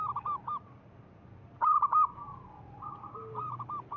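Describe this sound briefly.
Zebra doves (perkutut) cooing.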